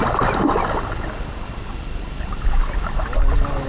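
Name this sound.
fish splash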